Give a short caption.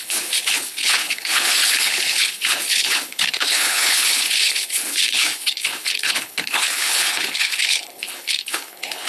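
A spoon stirring a damp mix of rolled oats, panko breadcrumbs and creamed corn in a plastic bucket: continuous crunchy rustling and scraping with many small clicks.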